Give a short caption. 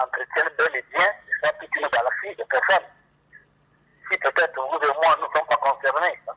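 A caller's voice over a telephone line, thin and narrow-sounding, speaking in phrases separated by short pauses.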